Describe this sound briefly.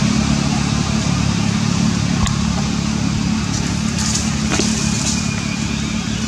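An engine running with a steady low hum that slowly fades away.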